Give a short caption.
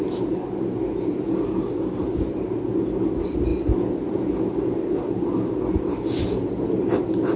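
Asxma glass dip pen's glass nib scratching faintly across sketchbook paper as it writes and draws an ink line, with a few light clicks over a low steady hum.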